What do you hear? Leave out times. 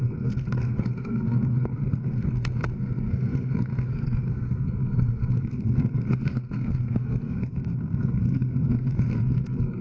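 Mountain bike ridden fast along a dirt trail, heard from an on-board action camera: a steady low buzzing hum with frequent sharp rattles and knocks as the bike rolls over bumps.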